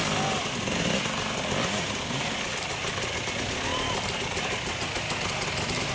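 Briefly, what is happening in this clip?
Enduro dirt bike engines revving and falling back as riders climb a rocky section, mixed with spectators' overlapping voices and shouts.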